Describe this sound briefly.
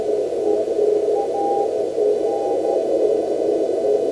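Shortwave receiver audio through a narrow filter: a band of static with a Morse code tone keying on and off irregularly over it.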